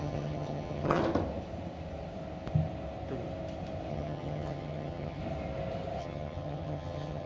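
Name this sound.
room hum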